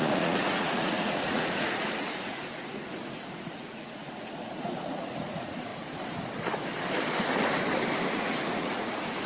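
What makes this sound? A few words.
ocean surf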